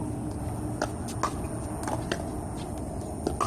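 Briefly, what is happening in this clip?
Pickleball paddles striking a plastic pickleball in a rally.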